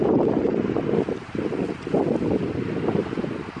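Wind buffeting the microphone: a low, gusty rumble that rises and falls unevenly.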